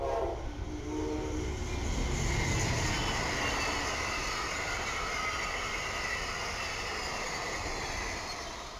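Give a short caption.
Amtrak passenger train passing at speed.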